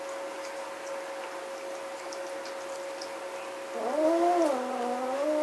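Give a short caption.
Domestic cat yowling.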